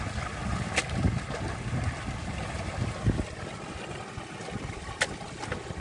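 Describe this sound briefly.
Water splashing and dripping as handfuls of raw mutton pieces are washed in a steel basin and dropped, wet, into a steel pot.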